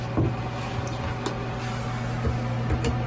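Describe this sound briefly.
A few light clicks and taps from a screwdriver working the brass test cocks of a Wilkins RPZ backflow preventer as they are bled open, over a steady low hum.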